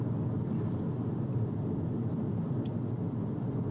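Steady low cabin noise of an Airbus A330-200 airliner in flight: engine and airflow rumble heard from inside the cabin, with a couple of faint ticks near the end.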